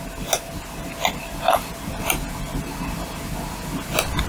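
Computer mouse clicking: about six short, sharp clicks at uneven intervals as points are picked on screen.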